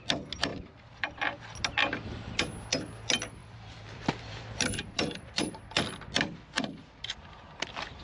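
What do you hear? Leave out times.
A hammer striking bolts in a steel post bracket.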